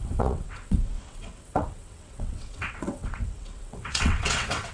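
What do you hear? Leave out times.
Pool balls being handled on a pool table: irregular knocks and clacks as balls are taken from a pocket and set down.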